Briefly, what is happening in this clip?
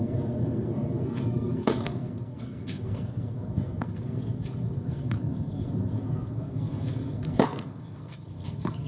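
Tennis serves.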